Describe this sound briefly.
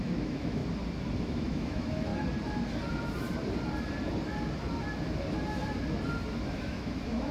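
Interior of a Korail Line 3 subway car, a new Woojin-built IGBT-inverter electric train, running at speed: a steady, loud rumble of wheels on rail and running gear.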